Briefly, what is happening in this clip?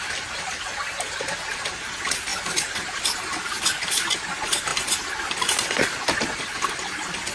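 Cleaver blade splitting and scraping thin bamboo strips: a scattered run of small clicks and scrapes over a faint trickle of stream water.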